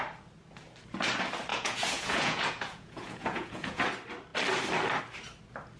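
Paper shopping bags and luggage being shifted around by hand: a run of rustles, scrapes and knocks, with the sharpest knock about three and a half seconds in.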